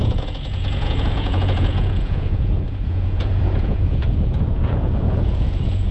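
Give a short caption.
Electric sailboat winch running steadily, hauling the in-mast roller-furling mainsail out, with a fine ratchet-like clicking and wind noise on the microphone.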